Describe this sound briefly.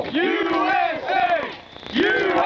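A small crowd of children shouting and cheering, many high voices overlapping in rising and falling calls.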